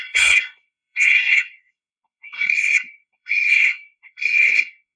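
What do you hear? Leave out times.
A person making bird-like calls with the mouth, hand held at the lips. First a quick run of faint chirps.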